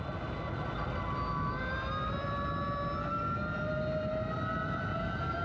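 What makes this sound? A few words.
car engine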